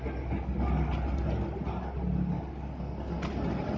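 A motor vehicle's engine idling, a steady low rumble under general outdoor background noise.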